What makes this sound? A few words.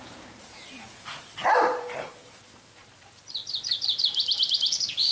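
bird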